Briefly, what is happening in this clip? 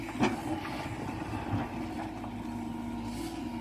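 Caterpillar 416F2 backhoe loader's diesel engine running steadily under load while the backhoe digs.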